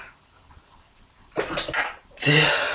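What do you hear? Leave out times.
A man's stifled sneezes, dozens of short, sharp bursts one after another.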